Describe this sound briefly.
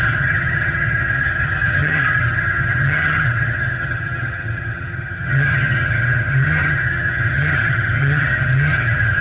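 Ski-Doo snowmobile engine revving up and falling back again and again as it runs along the trail.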